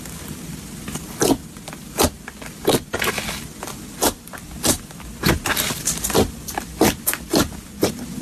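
Green glitter slime squeezed and poked with fingers, giving a run of sharp pops and clicks, about a dozen at uneven intervals.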